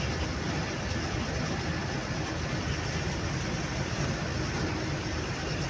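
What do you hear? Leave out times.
Truck driving at speed on a highway, heard from the cab.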